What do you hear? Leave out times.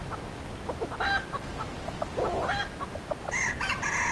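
Red junglefowl rooster clucking in a string of short calls.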